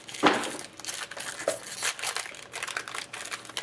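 Foil wrapper of a hockey card pack crinkling and tearing as hands work it open: a run of irregular crackles, the loudest about half a second in.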